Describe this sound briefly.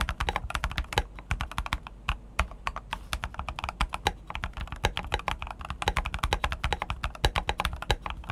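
Rapid, continuous typing on a Keychron V1 mechanical keyboard with lubed Jwick Black linear switches and Akko ASA keycaps: a dense stream of keystroke clacks.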